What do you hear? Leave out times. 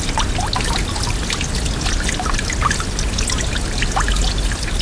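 Water trickling and pouring steadily, with many small drips and splashes ticking through it.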